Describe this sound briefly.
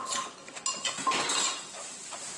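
Wooden pestle knocking into a clay mortar while papaya salad is pounded and turned with a metal spoon.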